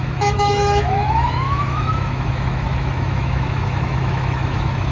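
A truck's horn gives a short, sharp-edged blast just under a second in, followed by a siren-like tone rising in pitch for about a second and a half. Diesel truck engines run low and steady underneath.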